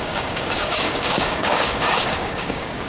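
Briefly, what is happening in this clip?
Handling noises from ice-fishing gear.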